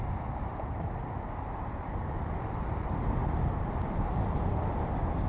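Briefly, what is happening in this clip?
Steady rush of wind and riding noise on a bicycle-mounted camera's microphone, with car traffic on the adjacent road.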